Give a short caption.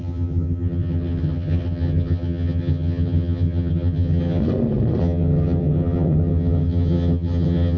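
2004 Dodge Ram SRT-10's 8.3-litre V10 running at low revs with a deep steady drone.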